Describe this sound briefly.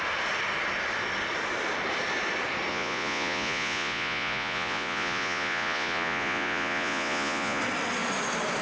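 Boeing 737-900 BBJ's twin CFM56-7B turbofan engines at low taxi power, a steady jet whine and rush.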